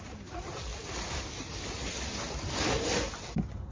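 Thin plastic sheet rustling and crinkling as it is handled, loudest about three seconds in, then cut off suddenly near the end.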